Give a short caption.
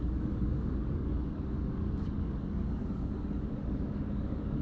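A machine running steadily.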